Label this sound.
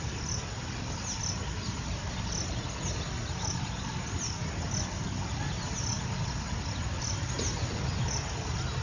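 insects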